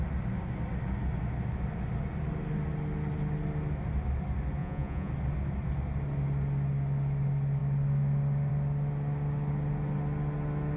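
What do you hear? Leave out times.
BMW car engine heard from inside the cabin at speed, over steady road and tyre rumble. Its note changes several times.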